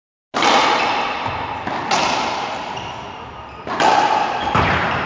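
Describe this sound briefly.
Racquetball rally.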